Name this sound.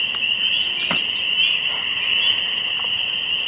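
insects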